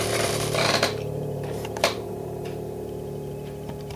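The last chord of an upright piano ringing on and slowly fading. Over it, a brief rustle comes just after the start and a sharp click about two seconds in.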